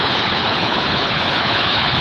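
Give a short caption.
Steady rush of wind over the microphone mixed with the wash of open sea and a boat's wake below.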